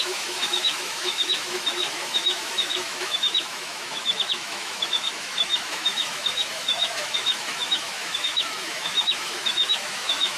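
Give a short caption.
Young chicken peeping: short, high chirps repeated steadily in twos and threes.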